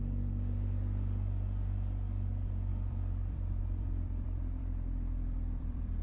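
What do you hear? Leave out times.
BMW R1250 GS's boxer twin engine running under load while riding, heard steadily throughout.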